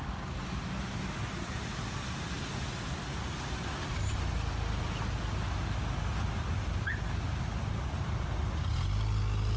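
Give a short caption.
Car engines running as traffic creeps through floodwater, tyres sloshing through the standing water.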